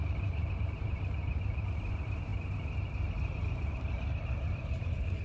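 Heavy diesel truck engine running as a decorated tractor-trailer rolls slowly, a deep steady rumble with a steady high-pitched whine over it.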